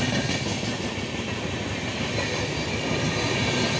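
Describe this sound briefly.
Passenger train passing close by at speed: steady rolling noise of the wheels on the rails.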